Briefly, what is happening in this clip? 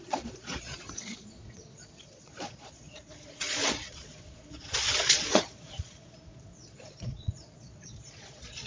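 Bundled sticks of firewood rattling and scraping against each other as they are pushed down into a white woven sack, with the sack and dry leaf litter rustling.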